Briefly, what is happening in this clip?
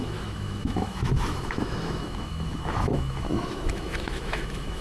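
Magic: The Gathering playing cards handled and sorted by hand: a handful of light clicks and slides as cards are flicked and slid against each other, over a steady low hum.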